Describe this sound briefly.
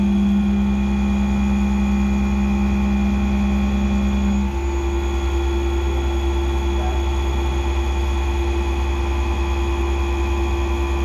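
Skyfire SVM-2 CNC mill machining an aluminium block with an endmill under flood coolant.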